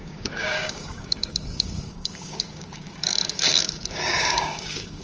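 Fishing reel clicking in irregular sharp ticks as a hooked roosterfish pulls against it, with a few short bursts of water noise.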